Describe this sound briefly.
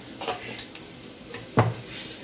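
Scattered clinks and knocks of pots, plates and utensils being handled, about half a dozen.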